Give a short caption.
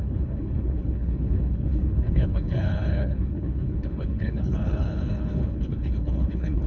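Car cabin noise while driving on a city street: a steady low rumble of engine and tyres on the road, heard from inside the car.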